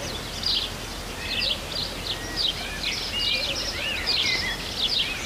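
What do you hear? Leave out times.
Small songbirds chirping and singing.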